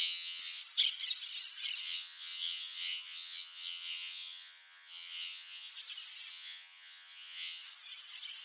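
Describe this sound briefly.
Birds calling in the background.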